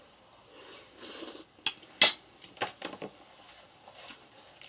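A metal fork clinking against a china plate: several short, sharp clicks, the loudest a little over two seconds in.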